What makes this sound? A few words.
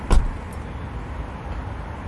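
car door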